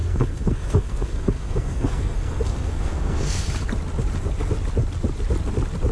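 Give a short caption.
Wind buffeting the microphone by the sea: a loud, steady low rumble with fast flutter, and a couple of brief hissy gusts.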